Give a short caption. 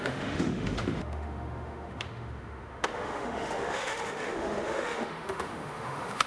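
Skateboards on concrete: urethane wheels rolling, with sharp clacks of boards popping and landing on several tricks.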